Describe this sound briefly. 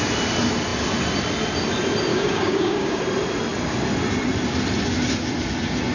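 DB class E 40 electric locomotive pulling a train out of a station, with a whine that climbs slowly in pitch as it gathers speed over a steady hum and the rumble of the passing coaches' wheels.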